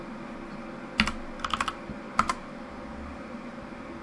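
Keys clicking on a computer keyboard as a number is typed in: a few quick keystrokes in small groups, between about one and two and a half seconds in.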